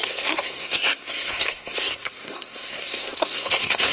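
Rustling of gear, clothing and dry brush close to the camera, with scattered irregular clicks and snaps.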